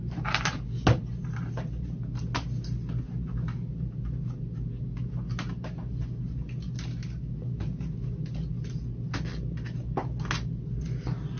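Scattered light clicks and rustles of hands handling a laptop's motherboard and plastic bottom case during disassembly, with one sharper click about half a second in, over a steady low hum.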